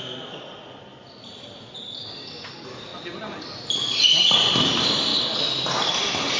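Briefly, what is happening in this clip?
Doubles badminton rally in an echoing indoor hall.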